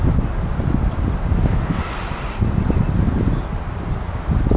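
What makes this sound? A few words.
wind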